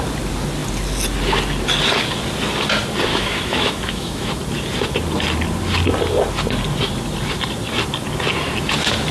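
A person chewing a mouthful of watermelon with the mouth closed: faint, irregular little crunches.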